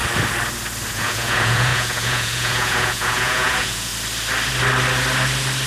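Pressure-washer lance spraying a high-pressure jet onto concrete patio slabs, a dense hiss of water that pulses as the jet moves, over the steady hum of the pressure washer's engine, which swells and eases in loudness a few times.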